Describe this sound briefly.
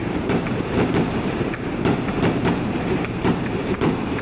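A Guandu GDC30I0904072 90-shot display firework cake firing shot after shot.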